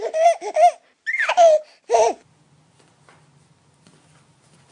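A high-pitched, baby-like laughing voice in three short bursts, stopping about two and a half seconds in. After it there is only a faint low hum.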